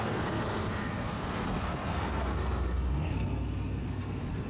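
Red fire-department pickup trucks driving past close by, their engine and tyre noise loudest at the start and fading as they move away.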